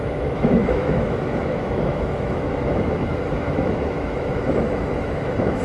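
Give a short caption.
Inside an electric commuter train running at speed: a steady rumble of the wheels on the rails, with a few brief sharper clacks.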